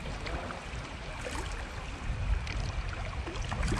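Water lapping and trickling around an inflatable kayak being paddled on a river, with a few small splashes and drips from the paddle blades. A low rumble underneath grows louder in the second half.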